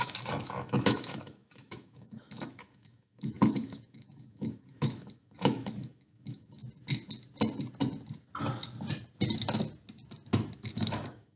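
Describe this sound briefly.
Irregular clinks and rattles of small metal hardware being handled: a ceiling fan's mounting bracket and its screws being fitted up to the ceiling box.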